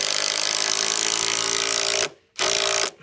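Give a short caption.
Cordless drill driving a screw into a wooden board: after a few faint clicks.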